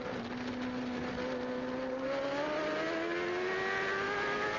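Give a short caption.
Onboard sound of a Triumph racing motorcycle's engine at race pace, its pitch rising under acceleration and falling as it slows for corners.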